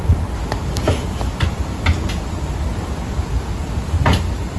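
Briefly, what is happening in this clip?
Scattered light taps and soft bumps as two cats swat at each other with their paws.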